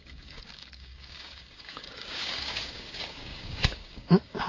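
Soft rustling, then one sharp click about four seconds in, followed by two short low vocal sounds near the end.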